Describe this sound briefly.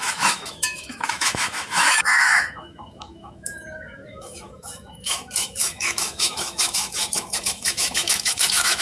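Cleaver sawing back and forth through a murrel fish's scaly skin and flesh on a cutting board.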